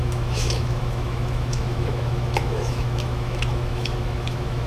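A person eating instant ramen noodles with chopsticks: a short slurp of noodles near the start, then chewing with small scattered wet mouth clicks, over a steady low hum.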